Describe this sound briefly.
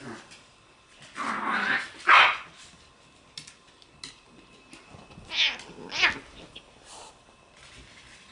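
A cat growling and yowling in protest at being pestered.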